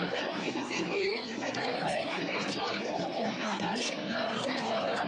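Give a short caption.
Many people chattering at once, with no single voice standing out, and a few sharp knocks among the talk.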